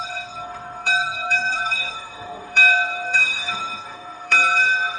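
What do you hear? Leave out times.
The bell of Sandy River & Rangeley Lakes No. 6, a two-foot gauge steam locomotive, ringing as the train moves. It gives about fifteen strokes at an uneven pace, each one ringing on and fading before the next.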